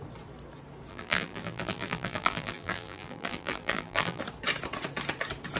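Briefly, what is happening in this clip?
A deck of oracle cards being shuffled by hand.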